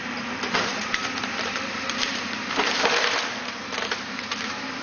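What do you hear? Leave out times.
Volvo crawler excavator's diesel engine running steadily under load as its arm pushes over a tree.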